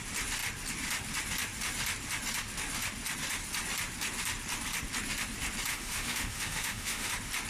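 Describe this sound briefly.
Krenzler mechanical bobbin lace machine running: a rapid, even clatter from its ring of circling bobbin carriers.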